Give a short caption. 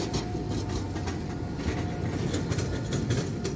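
Tram running on its rails.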